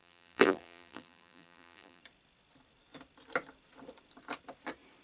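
Metal clinks and knocks of a pole-saw bar and chain being handled: one sharp knock about half a second in, then a run of light clicks and rattles.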